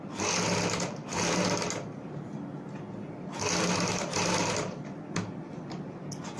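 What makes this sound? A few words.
sewing machine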